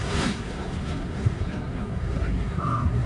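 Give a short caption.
Class 317 electric train at a station stop.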